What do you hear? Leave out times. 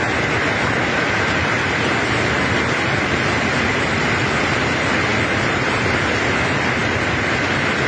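Heavy hailstorm: hailstones and rain falling hard on the ground in a loud, dense, steady hiss.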